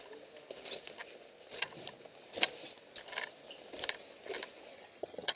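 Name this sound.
footsteps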